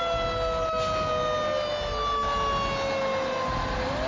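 Fire engine siren wailing. Its pitch climbs quickly, slides slowly down for about four seconds, then climbs again near the end.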